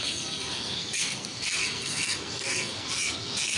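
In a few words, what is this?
insect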